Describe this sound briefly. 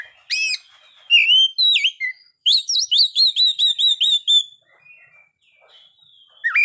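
Oriental magpie-robin singing in loud bursts of rapid, high whistles and trills, with short pauses between the phrases.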